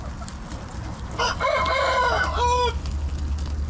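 A rooster crowing once, a call about a second and a half long starting about one and a half seconds in, over a steady low hum.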